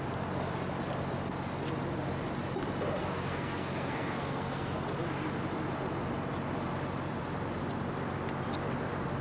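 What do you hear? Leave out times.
Outdoor ambience of steady distant town traffic.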